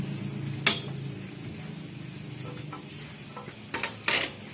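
Sharp metallic clinks of a steel lifting chain being handled where it is hooked around a car engine and transmission: one at the start, one about half a second in, and two close together near the end.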